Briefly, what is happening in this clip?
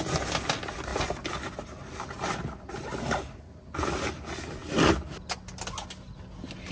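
Quilted insulated window shades being pressed into a van's cab windows: faint fabric rustling and scraping, with a few light clicks.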